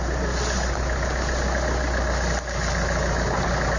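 Toyota Land Cruiser off-road truck's engine running steadily at low revs while the truck crawls around a tree, with a brief drop in level about two and a half seconds in.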